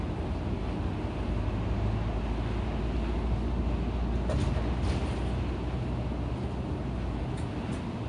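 Isuzu KL-LV280N1 city bus's diesel engine running steadily under way, a loud low drone heard from inside the cabin, with two sharp clicks about halfway through.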